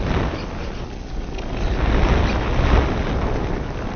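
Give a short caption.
Heavy wind rush buffeting the microphone of a small camera on a flying electric RC model plane, rising and falling with the plane's speed and turns, with a few sharp clicks.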